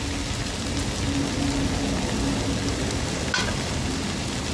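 Potatoes and tuna frying in a pan on a gas stove, a steady soft sizzle, with one sharp click about two-thirds of the way through.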